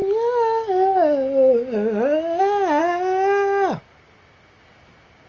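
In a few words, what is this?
singing voice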